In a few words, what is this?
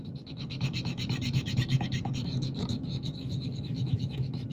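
rubbing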